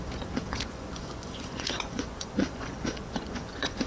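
A person chewing a mouthful of ice cream studded with chocolate-coated peanut bits, close to the microphone: scattered small crunches and mouth clicks, a few sharper ones in the second half.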